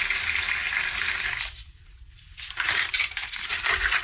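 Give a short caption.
Light clicks and scraping as small parts of a die-cast model car are handled and pried apart.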